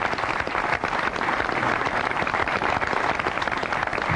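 A seated studio audience applauding, a steady, even crackle of many hands clapping.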